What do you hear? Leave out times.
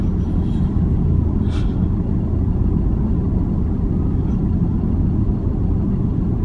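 Steady low rumble of road traffic: cars moving.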